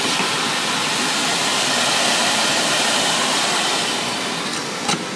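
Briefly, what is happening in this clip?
Laser marking workstation running a marking cycle: small knocks as the workpiece drawer is pushed shut.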